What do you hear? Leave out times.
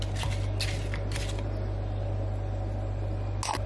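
Metal spoon clinking and scraping against a cut-glass bowl while stirring chopped apples with cinnamon.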